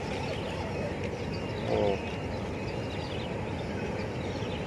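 Steady outdoor background noise with faint high chirps, and one short voice-like call about two seconds in.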